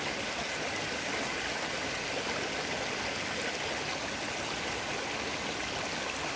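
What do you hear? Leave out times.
Shallow mountain stream flowing and rippling over stones and pebbles: a steady rush of water.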